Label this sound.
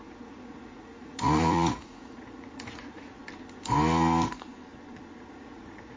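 vacuum pump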